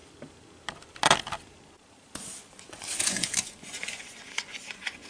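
A small plastic toy boat being handled: scattered light plastic clicks and rustling, with a louder crinkly rustle about halfway through.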